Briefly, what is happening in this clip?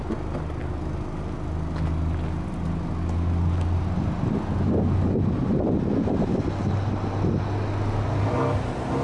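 Subaru Legacy B4 2.0GT's turbocharged flat-four heard at the twin tailpipes, idling steadily.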